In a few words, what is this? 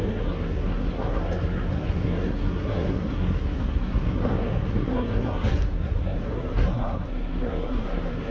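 door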